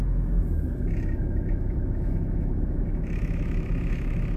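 Steady low rumble of a car's engine and tyres heard from inside the cabin while driving slowly along a wet road. A light hiss comes in about three seconds in.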